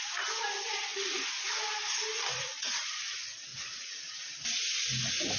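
Chopped tomatoes frying in hot mustard oil in a metal kadai, sizzling steadily, with a metal ladle clicking and scraping against the pan as the mix is stirred. About three quarters of the way through, the sizzle jumps abruptly louder, with a few low handling thumps.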